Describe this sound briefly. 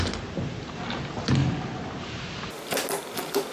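A large mass of soft, stretchy slime being squished and worked by hand: a few soft squelches.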